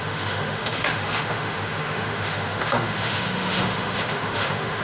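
Hands mixing cooked rice and chopped vegetables in a ceramic bowl: soft rubbing and squishing, with two sharp knocks, one about a second in and one near the three-second mark, over a low steady hum.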